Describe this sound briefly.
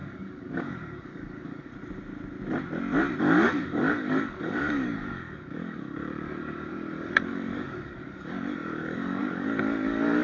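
Dirt bike engine revving hard and dropping back again and again as the bike rides, its pitch swinging up and down, with quieter stretches of low steady running in between. There are a couple of sharp ticks along the way.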